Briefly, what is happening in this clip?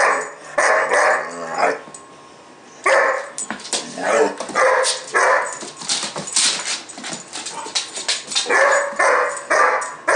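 German shepherd puppy barking in a tantrum: volleys of several quick, loud barks with short pauses between them. It is frustration or demand barking.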